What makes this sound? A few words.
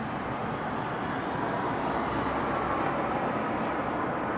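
traffic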